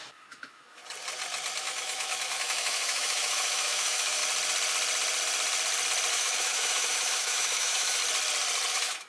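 Electric sewing machine stitching a seam through two layers of denim. It starts about a second in, picks up speed to a steady rapid stitching, and stops suddenly near the end.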